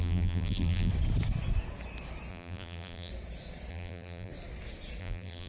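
Wind buffeting the microphone with an irregular low rumble that stops about one and a half seconds in, leaving faint outdoor ambience: a steady high thin tone and a few scattered bird chirps.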